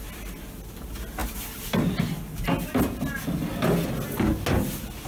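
Metal baking tray knocking and scraping against the rack and walls of a countertop oven as it is slid in, a series of clatters starting about one and a half seconds in.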